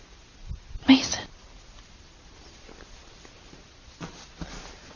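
A faint whisper about a second in, followed by a few quieter, shorter whispery sounds.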